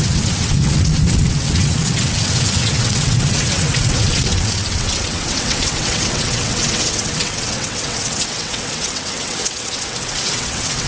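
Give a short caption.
Heavy rain pouring steadily.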